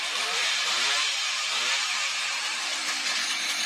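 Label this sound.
chainsaw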